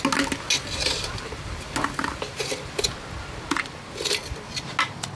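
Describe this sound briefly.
Metal pot and long metal tongs being handled around a clay charcoal stove: a scattered series of sharp clinks and knocks.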